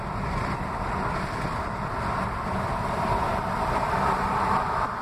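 Steady road and wind noise inside a moving car.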